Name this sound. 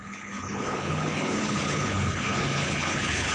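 hair clipper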